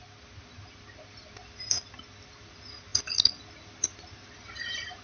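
Hands handling a piece of cardboard, giving a few soft taps and clicks as fingers press and shift it, with a faint rustle near the end.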